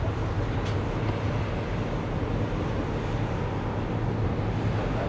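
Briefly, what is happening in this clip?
Steady low drone of ship engines and machinery running, with an even hiss over it.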